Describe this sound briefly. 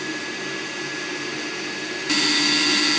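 Steady whirring drone of industrial machinery with a steady hum.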